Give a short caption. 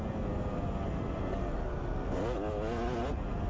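2005 Kawasaki KX250's single-cylinder two-stroke engine under hard riding, its revs rising and falling as the throttle is worked.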